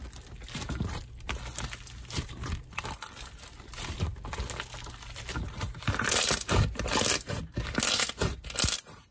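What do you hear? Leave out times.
Semi-floam slime being squeezed and stretched by hand, its foam beads giving irregular crunchy crackling.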